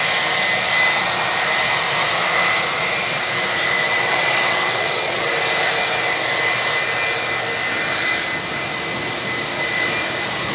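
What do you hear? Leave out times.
The two IAE V2527 turbofan engines of an Airbus A320-200 at taxi power: a steady high whine over a broad rushing hiss, the level rising and falling a little as the aircraft taxis past.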